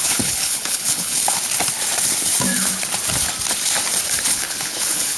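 Rapid, irregular knocks and thwacks of a staged fist fight: blows and bodies hitting the ground, with a brief shout about two and a half seconds in.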